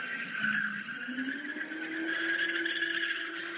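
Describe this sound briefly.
Ford XA Falcon coupe doing a burnout.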